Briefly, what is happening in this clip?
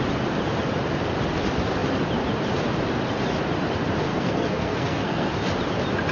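Steady rushing outdoor noise, even and unbroken, with a few faint light knocks.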